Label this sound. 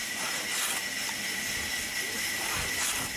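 hand saw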